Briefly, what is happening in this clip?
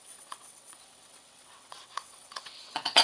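Plastic blister packaging being cut with a knife and pulled open by hand.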